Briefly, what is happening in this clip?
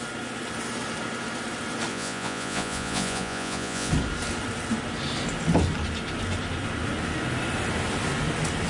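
Hankai Tramway car Mo 603 running, heard from inside: a steady hum with fixed tones and wheel-on-rail rumble.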